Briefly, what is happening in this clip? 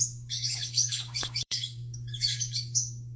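Peach-faced lovebirds chirping rapidly and almost without pause, in many short, high chirps, over a steady low hum.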